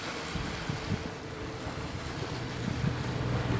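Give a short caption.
A faint wash of wind and water.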